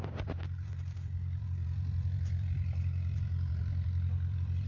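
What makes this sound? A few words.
backhoe loader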